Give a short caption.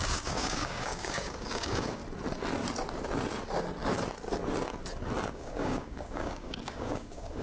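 Crunching of shaved, refrozen ice being bitten and chewed, a dense run of short crackling crunches.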